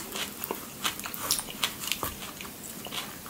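Close-miked chewing of flatbread with hummus: faint wet mouth clicks scattered throughout, after a short hissy burst right at the start.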